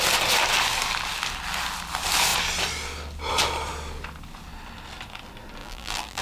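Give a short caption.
Paper being handled: rustling and crinkling, broken by several sharp knocks.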